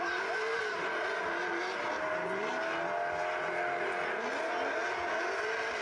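Two drift cars sliding sideways, their engines revving up and down over a continuous tyre squeal.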